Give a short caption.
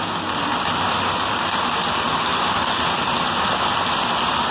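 HO scale model freight train rolling along the track: a steady rolling noise from the long string of cars, with a few light clicks.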